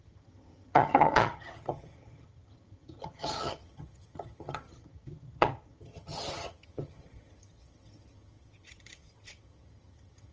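Short rasping scrapes and light knocks of food prep on a wooden cutting board: chopped onion and garlic pushed off the board into a bowl, then carrots set down and handled on the board. The loudest scrape comes about a second in, and it goes quieter in the last few seconds.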